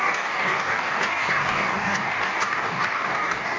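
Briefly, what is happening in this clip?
An audience applauding steadily.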